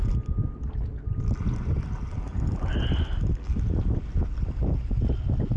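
Wind buffeting the microphone in uneven, rumbling gusts, with a brief high squeak about two and a half seconds in.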